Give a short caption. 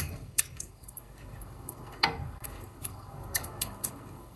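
A ladle tapping and scraping against a frying pan and a glass baking dish as it scoops and spreads minced-meat sauce, with soft squelches from the sauce. Scattered light clicks, with a few louder knocks spread through.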